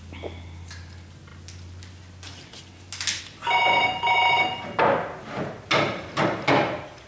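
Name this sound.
telephone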